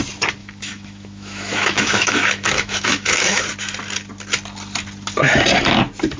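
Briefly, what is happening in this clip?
Scissors snipping and paper crinkling as a butterfly motif is cut out of a sheet of craft paper: irregular snips, rustles and small clicks, some louder than others. A steady low hum runs underneath.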